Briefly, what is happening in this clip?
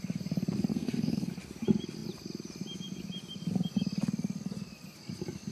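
A pair of leopards mating, growling in repeated low rumbles.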